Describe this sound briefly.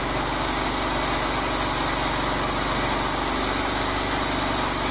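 Chainsaw engine on a chainsaw mill running steadily, at an even, unbroken pitch.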